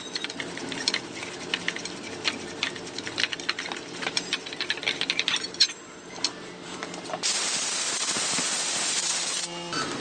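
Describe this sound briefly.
A stiff brush scrubbing small starter-motor parts in a steel bowl of cleaning fluid: quick, rough scratching with many small clicks and knocks against the bowl.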